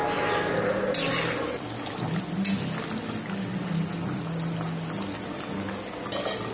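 Fish curry boiling in a metal pan while a spatula stirs and turns the fish, with two sharp clinks of the spatula against the pan. Near the end a steel lid is set on with a light clatter.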